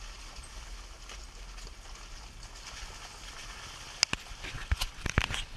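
Jeep Wrangler crawling along a rough wooded dirt trail: a low steady rumble, then a quick run of sharp clacks and knocks starting about three and a half seconds in and lasting a second and a half.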